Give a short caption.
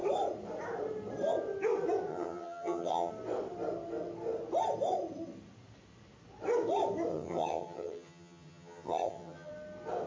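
Dogs barking in a shelter kennel, in repeated bouts of rapid barks with brief lulls between them, mixed with some whining calls.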